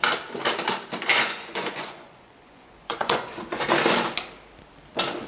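Clatter of kitchen utensils and dishes being handled on a countertop: irregular bursts of knocks and clinks with short ringing, a quiet gap of about a second in the middle.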